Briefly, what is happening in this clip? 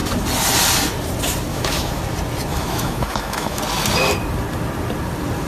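Paper pages of a handmade accordion-fold book being handled and moved, with faint rustling and three sharp taps.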